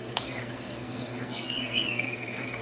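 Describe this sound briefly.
Small birds chirping.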